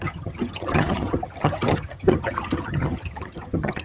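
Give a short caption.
Water sloshing against a small boat's hull with wind on the microphone, and scattered light clicks and knocks of fishing line and gear being handled.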